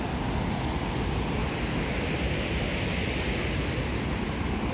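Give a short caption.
Heavy floodwater rushing steadily down a large dam's spillway from its fully opened crest gates, a continuous even roar of falling water and spray.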